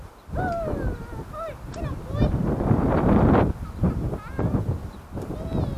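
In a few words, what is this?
wind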